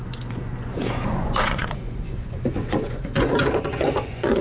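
Scattered clicks, knocks and rattles of tools and car parts being handled, over a steady low hum.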